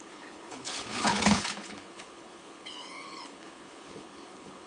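A ginger tabby kitten gives one short, high meow about three seconds in, rising then falling in pitch. About a second in, a louder rustling scuff lasts about half a second.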